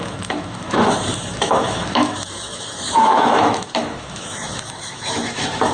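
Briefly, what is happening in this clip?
Wooden spatula scraping under a cooked vellayappam on a dosa pan to lift it, in several short scrapes.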